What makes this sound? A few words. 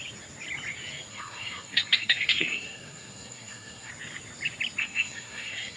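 heron chick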